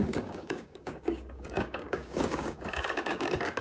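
Cardboard advent calendar door being torn open by hand: a run of short scratchy rustles, tears and clicks of card and paper.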